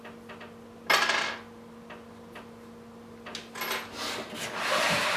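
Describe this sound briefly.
Kitchen things being moved about on a wooden tabletop.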